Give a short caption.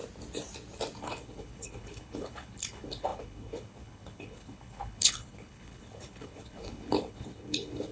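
Close-miked eating sounds: soft chewing and mouth sounds of rice, sausage and cucumber, broken by scattered sharp clicks and crunches.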